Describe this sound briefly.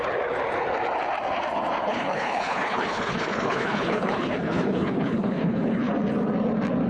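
F-16 fighter jet's engine roaring continuously through a display manoeuvre.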